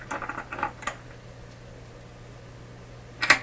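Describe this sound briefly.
Hand work on the radio's wiring at a workbench.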